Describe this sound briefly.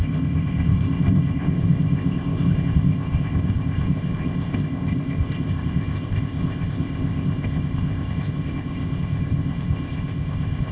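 Steady low rumble of a Queensland Rail Sunlander passenger train rolling along the track, heard from on board.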